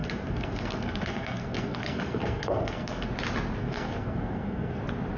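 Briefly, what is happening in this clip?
A plastic snack packet crinkling and crisp potato sticks crunching as they are bitten and chewed: an irregular run of sharp crackles and clicks.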